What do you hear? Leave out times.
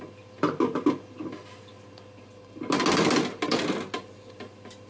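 Plastic Lomo developing tank's agitator knob being turned by hand, rotating the 16mm film spiral in the developer. It gives bursts of clicking and rattling, several times with short pauses between them.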